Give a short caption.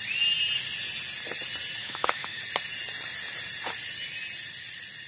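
Forest insects keep up a steady, high-pitched buzzing chorus.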